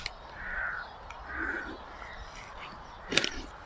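Crows cawing, two harsh calls about a second apart. There are also two sharp clicks, one just after the start and a louder one near the end.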